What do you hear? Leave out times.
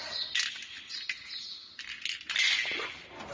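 Small birds chirping in short repeated calls, with scattered clicks and scrapes from hands working a small metal grease fitting at a threaded hole in the machine.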